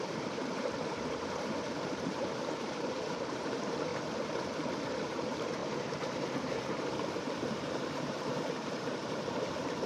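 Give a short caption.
Steady rushing of a small waterfall spilling over rocks into a river pool.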